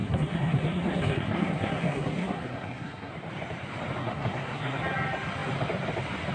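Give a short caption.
Passenger train hauled by a diesel locomotive passing close at speed.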